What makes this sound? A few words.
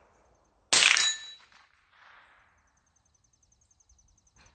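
rifle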